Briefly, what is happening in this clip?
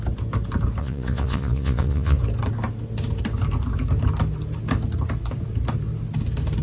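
Typing on a computer keyboard: a quick, irregular run of key clicks with short pauses, over a low steady hum.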